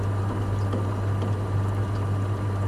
Tehran Province, Tehran, District, No. 1، W Zartosht St, Iran - An air cooler on the rooftop